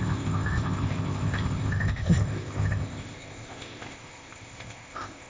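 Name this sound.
tractor engine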